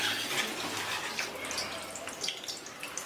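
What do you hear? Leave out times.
Potato fries deep-frying in hot oil in a kadai, a steady sizzle, with a steel slotted spoon clinking and scraping against the pan as the fries are turned and lifted out.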